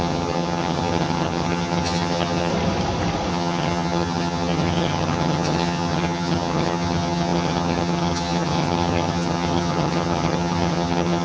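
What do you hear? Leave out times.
Mutton karahi simmering in a steel wok over a gas flame, its liquid bubbling steadily as the water cooks off. A few sharp clicks of the steel ladle against the wok.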